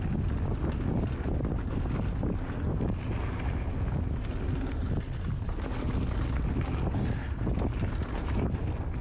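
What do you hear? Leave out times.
Wind buffeting the microphone and tyres rolling over dirt and gravel as a Ragley Big Al hardtail mountain bike descends a trail, with frequent small knocks and rattles from the bike over the rough ground.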